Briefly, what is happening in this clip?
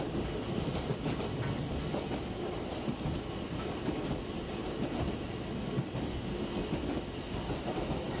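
Electric commuter train running along the track, heard from inside the carriage: a steady rumble of wheels on rail with the clickety-clack of rail joints.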